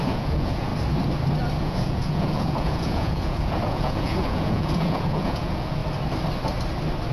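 Enshū Railway electric commuter train running between stations, heard from inside the carriage: a steady rumble of wheels on rail with occasional faint clicks.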